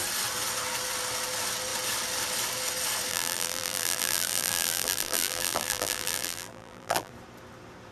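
Cordless screwdriver running steadily as it backs a screw out of a plywood wall panel, its motor whine stopping after about six and a half seconds; a single click follows shortly after.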